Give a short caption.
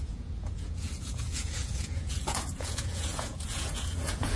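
Scattered handling noises of rustling, scraping and small knocks.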